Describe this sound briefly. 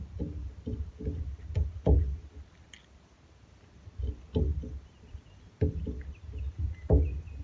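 Eating by hand at a glass table.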